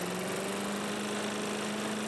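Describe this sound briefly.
5 hp Briggs & Stratton single-cylinder engine on a walk-behind leaf blower catching on a pull of the starter rope and running steadily, with the blower fan's rush of air.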